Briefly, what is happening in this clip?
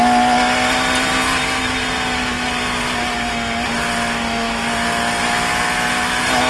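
Radical SR3 RSX's 1500 cc motorcycle-derived four-cylinder engine at high revs on track.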